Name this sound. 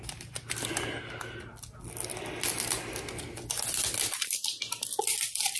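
wrapping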